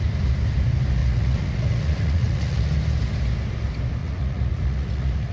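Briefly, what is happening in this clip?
Steady car-cabin noise from driving through standing floodwater: a low engine and road rumble with the wash of water thrown up by the tyres.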